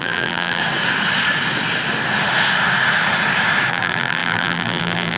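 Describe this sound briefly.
Airbus A320-200's twin turbofan jet engines at takeoff thrust during the takeoff roll.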